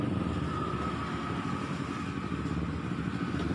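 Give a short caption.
Road traffic: engines of passing vehicles running steadily, their pitch rising and falling as they go by.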